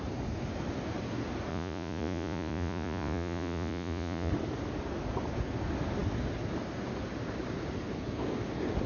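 Steady rush of a fast, muddy mountain river running over rapids, mixed with wind noise on the microphone.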